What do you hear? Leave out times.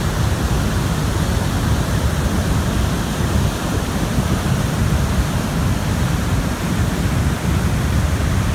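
Steady rushing of Athabasca Falls, a large volume of river water pouring over rock and crashing into the canyon below.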